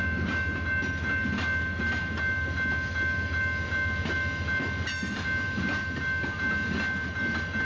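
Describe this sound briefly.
Amtrak Superliner passenger cars rolling past with a low rumble and clicking of wheels on rail, while a grade-crossing bell rings in a steady, even rhythm throughout.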